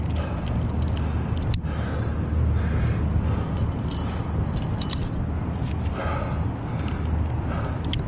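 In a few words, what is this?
carabiners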